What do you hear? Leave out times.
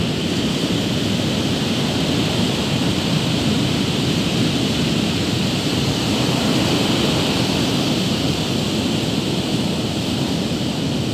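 Surf breaking on a sandy beach, a steady rushing wash, with wind buffeting the microphone.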